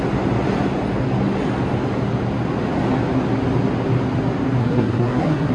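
New York City subway train in the station: steady, loud train noise with low humming tones underneath and no distinct wheel clicks.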